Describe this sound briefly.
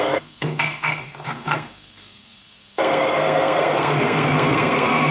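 Drill press running, its bit boring into a metal pedal-assembly part held in a machine vise. A steady motor hum underlies the cutting.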